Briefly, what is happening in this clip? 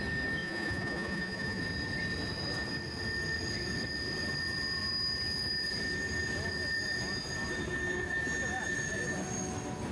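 Freight train cars rolling past close by: a steady, loud rumble of steel wheels on rail.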